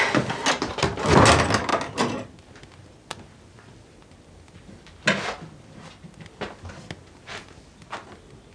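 Wooden door being shut, with a loud thud about a second in, then a few faint small knocks and rustles.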